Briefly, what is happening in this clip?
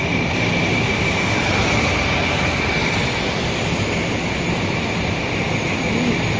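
Steady whirring of a DJI Mavic Pro quadcopter's propellers in flight: a constant high whine over an even rushing noise, unchanging in pitch.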